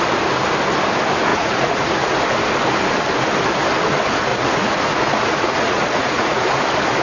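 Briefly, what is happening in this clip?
Steady rushing of running water.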